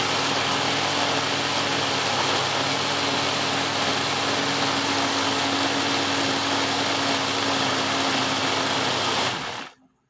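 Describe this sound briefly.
Countertop electric blender running, blending a watermelon and vegetable smoothie. A few light knocks come first.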